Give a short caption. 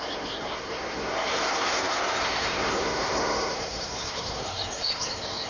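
Nature ambience soundtrack.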